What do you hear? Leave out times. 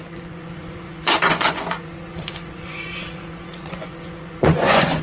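Loose steel drill bits clinking together and knocks on a wooden workbench as it is cleared, over a faint steady hum.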